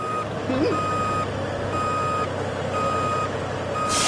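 A truck's reversing alarm beeping steadily, about one half-second beep each second, over the low rumble of its engine as it backs up.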